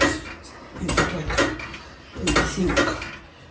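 Plate-loaded leg extension machine clanking in a steady rhythm as it is worked through repetitions: a pair of knocks on each rep, about one rep every second and a half.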